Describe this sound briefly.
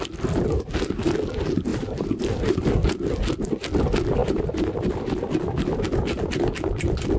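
A rubbery, spiky squishy ball being quickly squeezed, stretched and rubbed in the hands right against a microphone, making a dense, unbroken run of fast scrapes and rubs.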